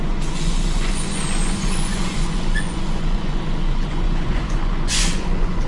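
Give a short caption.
Inside a Scania CN94UB OmniCity city bus.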